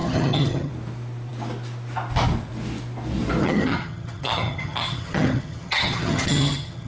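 Cast-iron dumbbells and weight plates clanking and knocking as they are lifted, shifted and set down on a wooden floor: a string of sharp metal clanks with a short ring, most of them in the second half.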